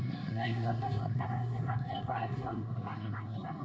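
A woman speaking over a steady low rumble of road traffic.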